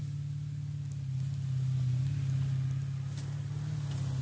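Mercedes ML430's 4.3-litre V8, with intake, muffler and resonator delete, running steadily under throttle on a dirt trail, with scattered clicks over the engine note and a sharp knock at the very end.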